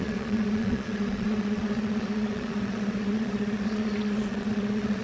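A steady machine hum with a low rumble underneath, unchanging throughout.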